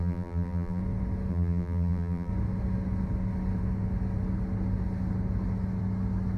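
Motorboat engine running at a steady cruising speed, heard on board as a constant low drone with an unchanging hum.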